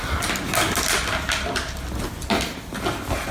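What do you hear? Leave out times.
Husky-type puppies scuffling and playing tug-of-war on a hardwood floor: a running clatter of claws and paws clicking on the wood, with a few short puppy vocal sounds.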